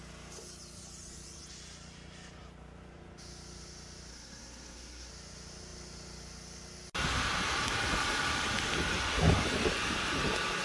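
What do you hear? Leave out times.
Carpet extractor's vacuum motor running steadily, a constant hum with a hiss, as its upholstery tool is drawn over a carpet floor mat.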